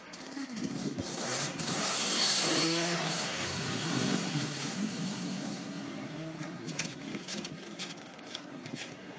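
Level crossing barriers lifting: a motor whine that rises in pitch about a second in and then holds, with a few sharp clicks near the end.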